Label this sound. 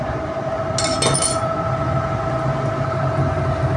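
starter motor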